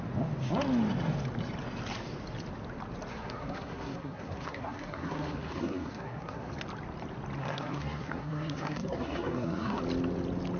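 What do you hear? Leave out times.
Kayak paddle blades dipping and splashing in calm sea water beside an inflatable tandem kayak, with scattered drips and small splashes.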